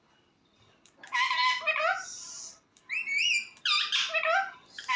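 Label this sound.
parrot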